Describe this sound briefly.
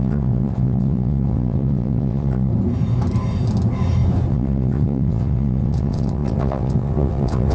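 Czech Railways class 854 diesel train running along the line, heard from the driver's cab.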